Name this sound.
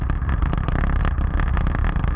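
motorcycle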